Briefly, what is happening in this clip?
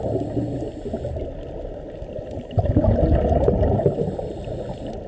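Scuba divers breathing through their regulators, heard underwater.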